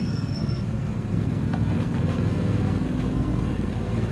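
Triumph Speed Twin 900's 900 cc parallel-twin engine, on its stock exhaust, running steadily at a cruise.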